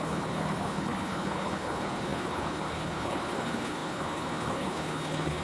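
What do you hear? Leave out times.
Diesel multiple unit engine running as the train pulls away, its engine note shifting in steps and fading steadily.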